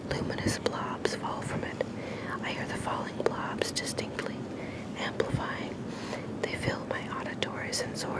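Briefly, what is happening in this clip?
Whispered speech: a person reading a book passage aloud in a whisper, with frequent sharp clicks throughout.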